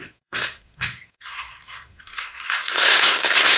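Plastic K'nex pieces being handled: a few short clicks, then a longer, louder rattling rummage through parts about two and a half seconds in.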